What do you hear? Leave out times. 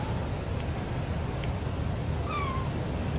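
Kitten meowing.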